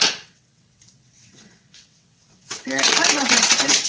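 A deck of tarot cards being shuffled: a short, quick burst of card clicks just after the start, then, about three seconds in, a longer run of rapid flicking clicks as the cards are riffled.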